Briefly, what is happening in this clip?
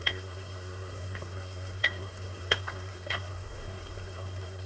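Chicken pieces sizzling in a soy-sauce gravy in a nonstick frying pan while being stirred with a wooden spatula, which now and then gives a sharp click against the pan.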